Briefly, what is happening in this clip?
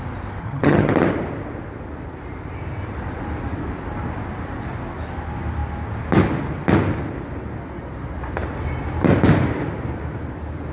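Aerial firework shells bursting in a series of sharp bangs.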